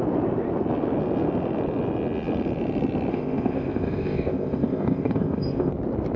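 Engine of a one-third scale Aeronca Champ RC model, a 3W-100 gasoline engine, running steadily in flight, heard from the ground, with wind on the microphone.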